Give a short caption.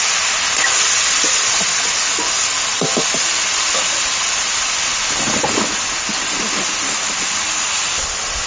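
Sliced ash gourd frying in a karahi.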